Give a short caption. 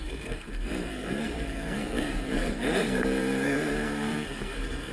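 Off-road motorcycle engine revving up and down in repeated surges, its pitch rising and falling as it is ridden through the gears.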